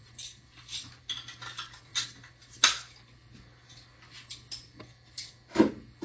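Irregular light clicks and taps, roughly one or two a second, some with a dull knock to them, the strongest knocks near the end, over a faint steady low hum.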